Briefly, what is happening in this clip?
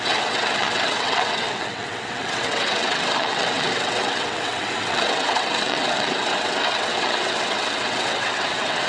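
Trailer-mounted wood chipper running at working speed as an excavator's grapple feeds it branches: a loud, steady engine and machinery noise that dips briefly a couple of times.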